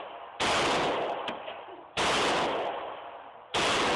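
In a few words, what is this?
pistol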